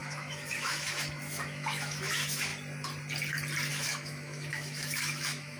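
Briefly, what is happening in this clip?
Hands washing and squeezing shredded green leaves in a plastic basin of water: irregular splashing and sloshing, over a steady low hum.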